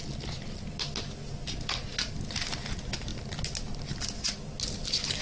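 Small clear plastic bag of crystal diamond-painting drills being handled and crinkled, with scattered sharp clicks and ticks through the handling.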